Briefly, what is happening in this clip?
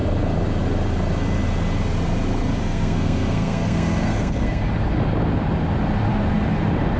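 Helicopter rotor and turbine engine running, heard from inside the cabin.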